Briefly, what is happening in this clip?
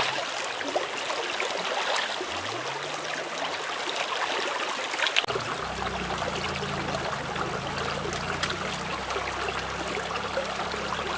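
Shallow stream running over stones, with splashing and dripping as fresh fish are rinsed by hand in the water.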